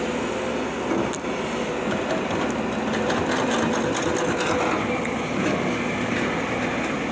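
JCB tracked excavator's diesel engine running steadily as the machine digs in water, with a spell of rapid metallic clattering about halfway through.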